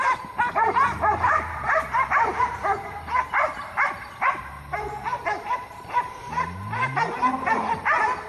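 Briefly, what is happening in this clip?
A bunched herd of cattle mooing and bawling repeatedly while cur dogs bay them.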